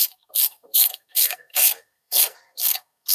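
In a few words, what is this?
ratchet wrench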